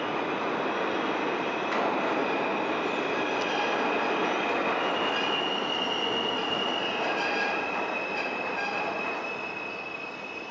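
R160A-2 subway train running into an underground station: steady wheel-and-rail noise with a high, thin wheel squeal over it. A set of high, steady whining tones comes in near the end.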